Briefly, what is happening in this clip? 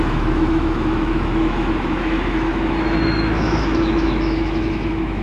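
Road traffic noise.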